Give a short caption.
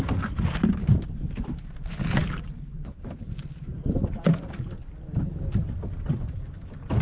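Freshly caught fish knocking and thudding in a plastic basket on a boat deck: a run of short taps and knocks.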